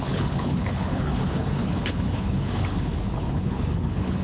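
A small boat's single engine running steadily as a low hum, with wind and water noise over it.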